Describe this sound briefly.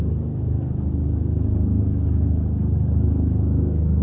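A steady low engine rumble of a motor vehicle, fairly quiet, with no sudden changes.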